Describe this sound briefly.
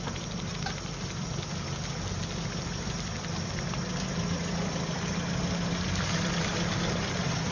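Engines of Land Rover 4x4s, a Series and a Discovery, running steadily at low revs as they crawl along a flooded trail, with some water trickling around the wheels.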